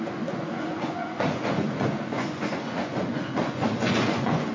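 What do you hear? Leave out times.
Running noise inside a JR Kyushu 103 series electric train's motor car: traction motor hum and wheel clatter over the rails.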